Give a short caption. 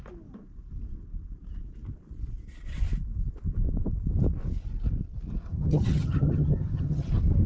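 Livestock bleating over outdoor noise.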